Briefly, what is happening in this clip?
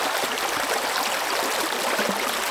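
Small rocky creek running over stones in a shallow riffle: a steady rush and babble of water.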